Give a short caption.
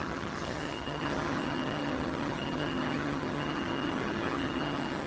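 Merlo MultiFarmer 40.9CS telehandler's 156 hp engine running under load while pulling a four-furrow plough.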